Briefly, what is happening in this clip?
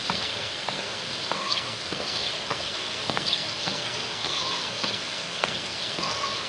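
Outdoor ambience of dense, high chirping and clicking.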